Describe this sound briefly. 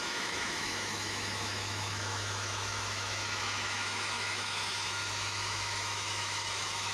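Small handheld hair dryer running continuously: a steady rush of air over a constant low motor hum, the tone of the rush shifting slightly a few times.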